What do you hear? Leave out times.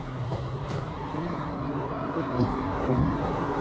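Car being refuelled at a petrol pump.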